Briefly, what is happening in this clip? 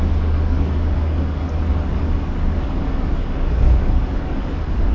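Osaka Monorail train running along its concrete guideway beam on rubber tyres, heard from inside the front cab.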